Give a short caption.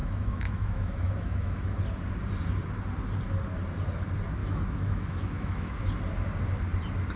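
Steady low rumble of outdoor background noise.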